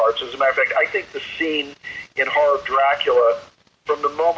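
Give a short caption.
Speech only: a man talking steadily.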